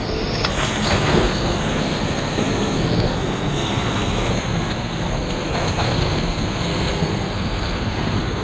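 Steady rushing of water, loud and close to the microphone.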